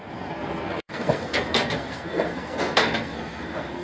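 Truck running for about a second. After a break comes the clatter of cattle unloading from a stock trailer: hooves knocking on the metal floor and sides, with several sharp bangs, the loudest near the end.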